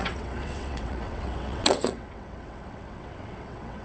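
Small screwdriver ticking and scraping against a plastic EC5 connector housing as a bullet connector is forced in: a sharp click at the start, a couple of lighter ticks just after, and a short clatter about one and a half seconds in. The connector goes in without a clear snap.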